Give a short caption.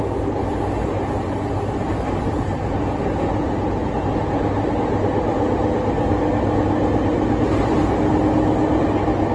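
Sotetsu 10000 series electric train heard from inside a passenger car while running at speed: a steady rumble of wheels on rail with an even hum from the traction motors.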